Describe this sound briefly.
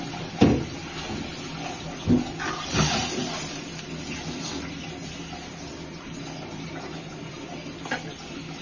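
Watery tomato broth simmering in a metal pan on the stove, a steady bubbling hiss.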